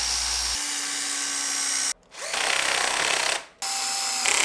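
Cordless drill-driver driving screws through a metal shelf rail into wall plugs in a masonry wall. It runs in three stretches, stopping briefly about two seconds in and again just before four seconds, the second stretch starting with a rising whine as the motor spins up.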